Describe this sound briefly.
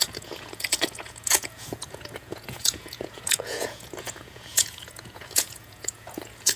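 Close-up mouth sounds of a person eating fish head curry with rice by hand: wet chewing and lip smacking.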